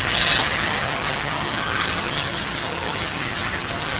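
Insects chirring in a steady, fast-pulsing high trill, over a low steady hum and a few faint bird chirps.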